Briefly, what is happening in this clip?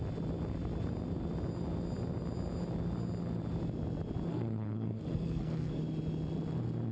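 Brushless electric motors and propellers of a quadcopter drone, heard from on board: a loud, steady buzzing hum.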